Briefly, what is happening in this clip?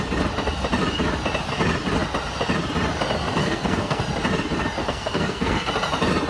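Amtrak passenger train approaching and passing at speed. Faint steady high tones and scattered clicks come first.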